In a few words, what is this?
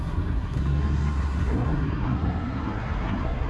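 traffic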